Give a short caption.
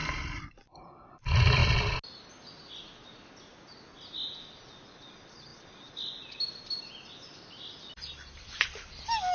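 Birds chirping.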